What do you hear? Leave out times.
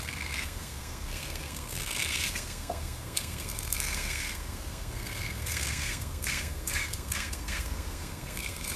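Merkur 34C closed-comb safety razor with a Treet Carbon blade scraping through shaving-cream lather and stubble in many short, repeated strokes on an oblique pass, each stroke a crisp rasp.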